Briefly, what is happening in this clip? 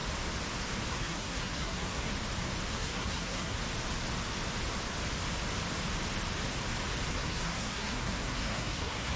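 Rhine Falls water rushing.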